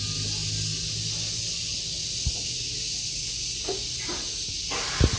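Steady background hiss with a low hum beneath it, broken by a soft knock about two and a half seconds in and a louder one near the end.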